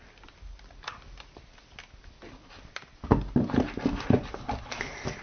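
A few faint clicks, then from about three seconds in a couple of seconds of close knocking and rustling as a stack of paper and cardboard gift packages is gathered up and handled on a cutting mat.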